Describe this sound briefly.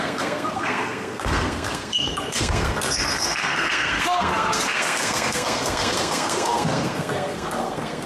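Table tennis rallies: a celluloid ball clicking off rackets and the table in quick, irregular series, with pauses between points. Behind it, the steady chatter and echo of a busy sports hall with other matches going on.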